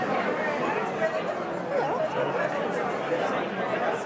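Crowd chatter: many people talking at once at a steady level, with no single voice standing out.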